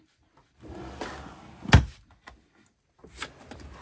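Drawers of a white storage drawer unit: one drawer slides shut and closes with a loud thump about two seconds in, then a lower drawer is pulled open with a few lighter clicks near the end.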